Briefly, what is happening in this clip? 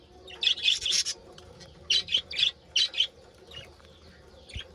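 A breeding colony of budgerigars chattering and warbling, a dense stream of rapid chirps and squawks, the courtship chatter of budgies.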